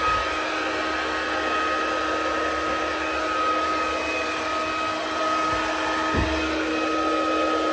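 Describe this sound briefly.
Hair dryer running steadily on the wet paint of a Dutch pour, blowing the paint across the canvas. It makes a steady rushing noise with a thin, high whine over it.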